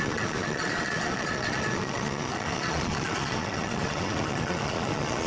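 Alsthom diesel-electric locomotive's engine running steadily with a low rumble, a faint high whine over it for the first couple of seconds.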